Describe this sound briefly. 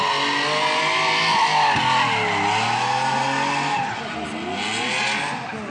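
Rally car drifting with its tyres spinning and squealing, the engine's revs rising and falling sharply as the throttle is worked, dipping and climbing again several times.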